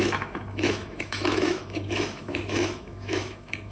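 Close-up crunchy chewing of a mouthful of a crisp snack, about two crunches a second.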